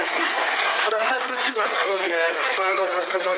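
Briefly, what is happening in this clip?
Steam locomotive whistle blowing three long blasts on one steady note.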